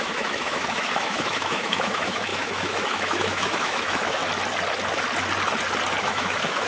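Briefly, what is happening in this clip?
Shallow water running and splashing over boulders in a small cascade, a steady close-up wash of water noise.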